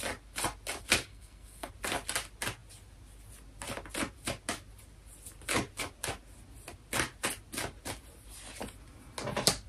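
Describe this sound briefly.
Tarot cards being shuffled and handled.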